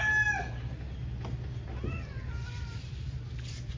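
A cat meowing twice: a short, level-pitched call at the very start, then a longer one that rises and falls about two seconds in.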